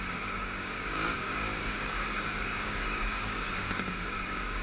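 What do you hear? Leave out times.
Honda TRX450R quad's single-cylinder four-stroke engine running as it is ridden, its pitch rising and falling with the throttle.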